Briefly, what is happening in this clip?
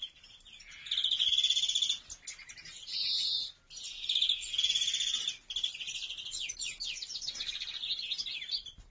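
European greenfinch singing.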